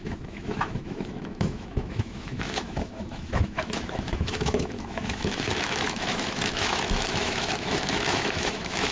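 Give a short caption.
A cardboard box handled with a few sharp knocks.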